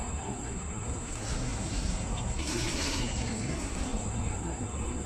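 Insects giving a steady, high-pitched drone, over a low rumble, with a few faint rustles near the middle.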